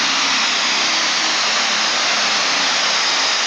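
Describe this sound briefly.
Super stock pulling tractor's engine running flat out under full load as it drags the sled down the track.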